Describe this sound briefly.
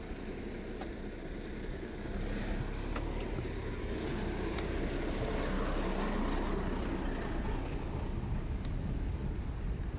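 Wind rushing over the microphone of a bike-mounted camera while riding, mixed with passing road traffic.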